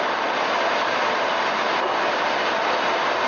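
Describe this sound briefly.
American Pacemaker engine lathe taking a heavy roughing cut on a steel blank with a carbide CNMG insert, giving a steady cutting noise.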